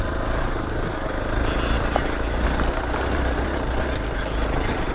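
Hero Xpulse 200's single-cylinder engine running steadily at low revs, a continuous low rumble.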